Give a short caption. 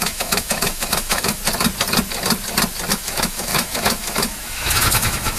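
The 1982 GMC C30 pickup's engine being cranked over by its starter on a freezing cold start, with an even, rhythmic churn.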